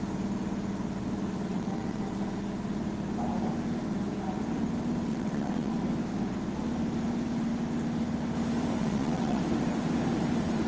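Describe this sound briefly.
Keihan 2400 series electric train standing at the platform, its onboard equipment giving a steady hum with several held tones and a low rumble beneath.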